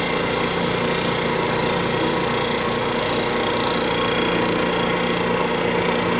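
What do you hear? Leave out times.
Wood lathe running with a bowl gouge taking a pull cut along the outside of a green-wood blank: a steady motor hum under the even rushing noise of the cut. The gouge is slicing downhill to the grain with its wing and bevel support, the cut that leaves a clean surface needing little sanding.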